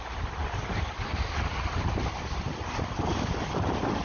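Wind buffeting the microphone over choppy Gulf of Mexico waves washing against and over a concrete seawall, with a few louder splashes in the second half.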